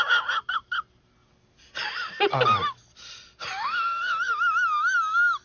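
A man making high-pitched squealing and whimpering noises instead of words: short squeaks at first, one that drops steeply in pitch about two and a half seconds in, then a long wavering wail of about two seconds and two brief squeaks.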